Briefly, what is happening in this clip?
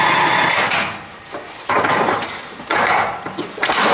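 Factory machinery running with a steady loud noise, broken by abrupt cuts.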